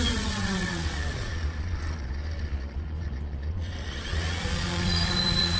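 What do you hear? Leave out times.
Electric model-aircraft motor spinning a 3D-printed 11x6 Hamilton Standard scale propeller on a thrust stand.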